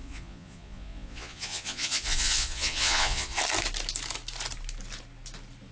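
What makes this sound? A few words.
card pack wrapper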